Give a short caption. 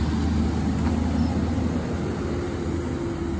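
Garbage truck's diesel engine revving up and down again and again as it drives the hydraulic packer compacting trash.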